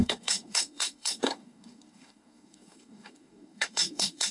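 Dead-blow mallet striking the end of a hickory axe handle while test-fitting a double-bit axe head, driving the head down onto the handle's shoulder. About six quick blows come early, then a pause, then five more near the end.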